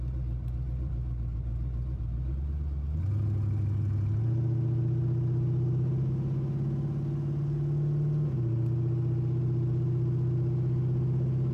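The 427 twin-turbo small-block Chevy V8 of a 1969 Camaro, running with its exhaust uncorked, heard from inside the cabin while driving on light throttle. Engine speed steps up about three seconds in and settles into a louder, steady drone, with a slight drop in pitch about eight and a half seconds in.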